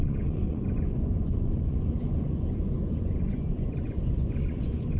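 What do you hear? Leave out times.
Spinning reel cranked steadily as a lure is retrieved, with short regular ticks, over a low steady rumble. A bird calls over and over in short falling notes.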